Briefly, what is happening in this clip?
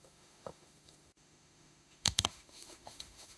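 Scattered small clicks and scratches of a precision screwdriver turning tiny screws into a Samsung Galaxy S7 Edge's frame, with light handling of the phone.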